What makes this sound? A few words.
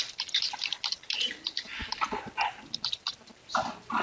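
keyboard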